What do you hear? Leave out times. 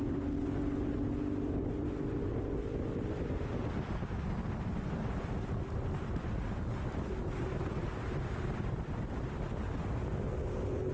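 Motorcycle being ridden, heavy wind noise on the microphone over the engine, whose note shifts in pitch a few times.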